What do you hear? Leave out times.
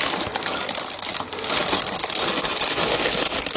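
A thin plastic bag crinkling and rustling as plastic model-kit sprues are handled, with many small crackles throughout.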